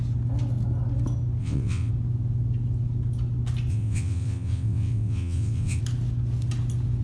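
Small scissors snipping through fabric in a run of short, irregular clicks as they cut open a double welt pocket and into its corners, over a steady low hum.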